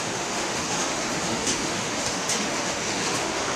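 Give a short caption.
Hailstorm: a steady downpour of hail and rain, with irregular sharp clicks of hailstones striking hard surfaces.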